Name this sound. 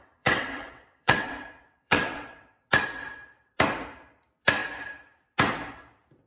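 axe head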